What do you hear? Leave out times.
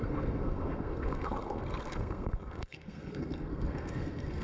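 Shallow seawater sloshing and lapping close to the microphone around a wading angler.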